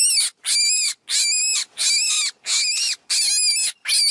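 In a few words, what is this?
animal call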